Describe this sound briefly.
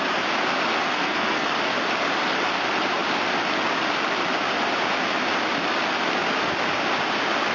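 Whitewater rapids rushing: a steady, even noise of churning, foaming river water that stays the same throughout.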